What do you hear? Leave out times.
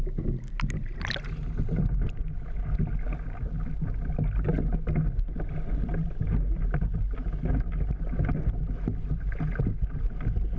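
Wind rumbling on the microphone of a kayak-mounted camera.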